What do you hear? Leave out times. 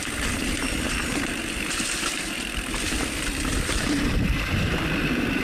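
Steady rumble and rattle of a mountain bike moving down a steep, rough trail, with scattered clicks and knocks.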